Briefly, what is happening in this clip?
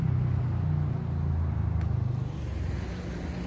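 A motor vehicle passing by.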